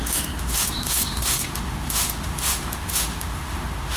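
Hand trigger spray bottle squirting sugar water onto a screened package of honeybees to calm them, a string of short hissing spritzes about two a second.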